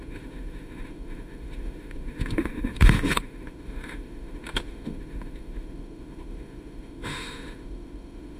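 A sudden loud splash about three seconds in as a hooked American bullfrog is jerked out of the water weeds on a fishing rod. A few light clicks follow, then a short rustle near the end as the frog is grabbed by hand.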